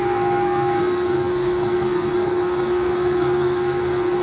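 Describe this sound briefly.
Steady electric hum of a standing KuMoHa 42 electric railcar.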